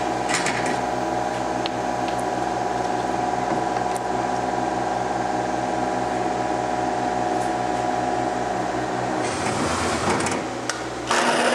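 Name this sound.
CNC mill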